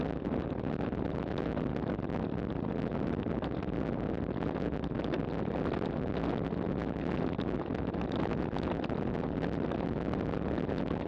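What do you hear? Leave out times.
Road bicycle rattling and drumming over cobblestones at speed: a continuous dense clatter of wheels, frame and camera mount being shaken by the stones.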